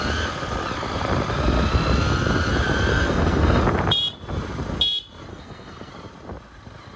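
Motorcycle engine accelerating, its pitch rising steadily. About four seconds in come two short sharp noises about a second apart, after which the engine drops to a much quieter rush of road and wind noise.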